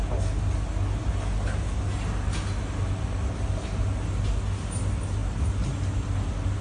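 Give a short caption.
Running noise inside a Kawasaki & CSR Sifang C151A metro train carriage: a steady low rumble.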